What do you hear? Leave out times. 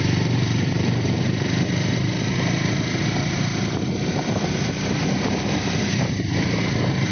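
Motorcycle engine running steadily under way, with an even rush of wind and road noise over the microphone.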